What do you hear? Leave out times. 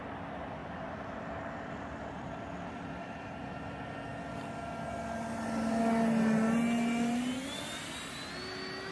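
Electric ducted fan whine of a 90mm RC F-86 jet in flight.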